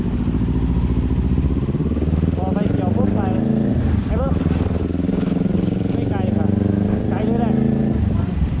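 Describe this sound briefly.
Kawasaki Ninja 400 parallel-twin engine running while the bike rides through traffic, its pitch stepping up and down repeatedly as the rider accelerates and shifts gears.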